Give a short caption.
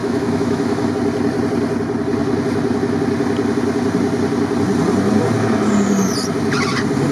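A vehicle engine idling steadily close by, while a Toyota 4Runner pushes through flooded marsh, its engine note rising and falling over the rush of water.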